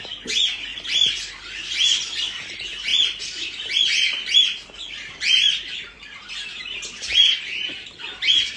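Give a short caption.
Budgerigars chirping.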